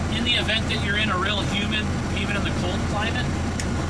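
Steady low hum of the ARGO Sasquatch XTX's engine running, heard inside the closed cab, with a man talking over it.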